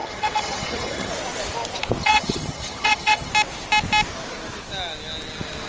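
Fisher F22 metal detector beeping in short, repeated, steady tones, signalling a buried coin. There are a few beeps at the start, two about two seconds in, and a quicker run of about five between three and four seconds.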